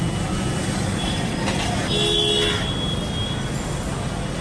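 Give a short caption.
Steady low rumble of street traffic.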